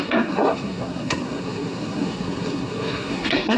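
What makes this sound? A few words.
hand tools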